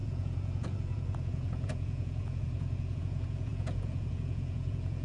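Large farm tractor's diesel engine idling steadily, heard from inside the cab, with a few faint clicks.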